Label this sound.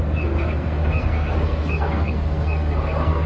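bird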